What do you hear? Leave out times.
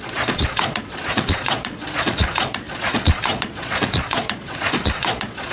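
Senfeng FLK120 automatic face mask making machine running, with a steady rhythmic clatter of quick clicks and knocks from its moving mechanisms as it turns out masks.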